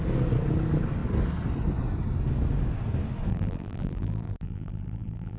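A car moving off slowly: low engine and road rumble with wind buffeting the microphone. Near the end it drops abruptly to a quieter, steadier rumble.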